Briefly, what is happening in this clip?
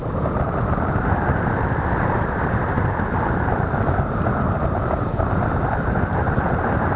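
Air rushing over the onboard camera of an MS Composit Swift 2 RC plane in a glide.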